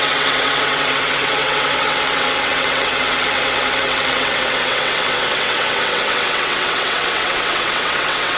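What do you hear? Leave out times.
A 1998 Ford Taurus 3.0 litre 24-valve V6 idling steadily with a buzz mixed in, a noise the owner hears only while the engine is cold and cannot locate.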